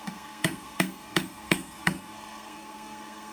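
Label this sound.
hammer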